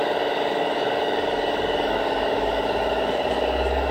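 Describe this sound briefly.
Steady mechanical hum of radio-controlled construction models at work, a tracked skid-steer loader's drive and hydraulics, with several pitches that drift slowly as the load changes. Deeper low rumbles swell in now and then.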